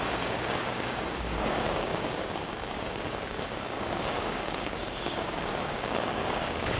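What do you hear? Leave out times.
Heavy rain falling on a flooded street, a steady hiss of rain on water.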